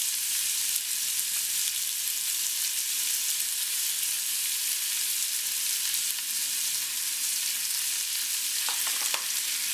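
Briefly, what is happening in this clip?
Thinly sliced beef sizzling steadily in a small nonstick frying pan over a gas flame, with a few faint pops.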